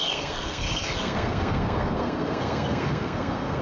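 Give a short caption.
Surf washing over rocks with wind buffeting the microphone.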